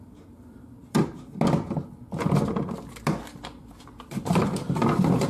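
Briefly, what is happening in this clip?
Items being handled in a refrigerator's plastic door shelves.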